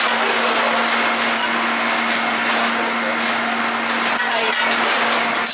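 Commercial kitchen noise: the steady hum and rush of the ventilation and stoves, with metal tongs clinking against a pan and bowl a few times, mostly near the end.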